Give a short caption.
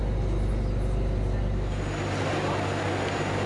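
Airport apron bus running, its engine a low rumble heard from inside the passenger cabin.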